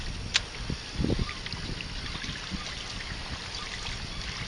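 Wind buffeting the microphone at the shore: a steady low rumble with a few soft thumps and an odd sharp click.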